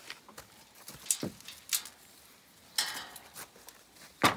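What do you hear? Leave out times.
Scattered knocks and thuds with footsteps on a straw-covered floor as a person moves around and handles a sheep in a wooden pen.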